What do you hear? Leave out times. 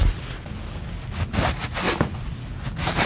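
A towel and hands rubbing and wiping oiled skin on the legs, heard as a long run of short brushing and scraping strokes.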